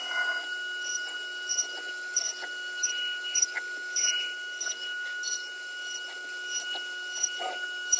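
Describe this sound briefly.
CNC router's water-cooled 3 kW spindle running with a steady high whine.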